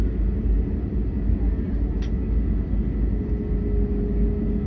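Steady low cabin rumble of an Airbus A320neo's CFM LEAP-1A engines as it taxis, heard from a window seat behind the wing. A short click comes about two seconds in, and a faint steady hum joins about three seconds in.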